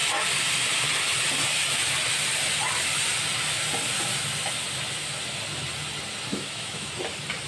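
Water-soaked ground spices sizzling in hot oil in a steel kadai. The hiss is loud at first and dies down steadily as the liquid settles. A few light clicks of a steel spatula against the pan.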